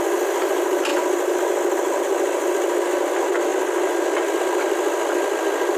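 A JCB 3DX backhoe loader's diesel engine running steadily while it works its backhoe arm, with the hitched tractor's engine running beside it. A single sharp click about half a second in.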